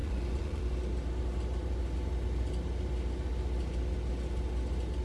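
Truck engine idling: a steady low rumble with a faint, steady hum above it.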